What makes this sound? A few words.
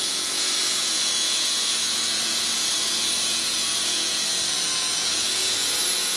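track saw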